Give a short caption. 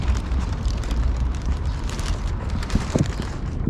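Wind rumbling and buffeting on a handheld camera microphone while walking.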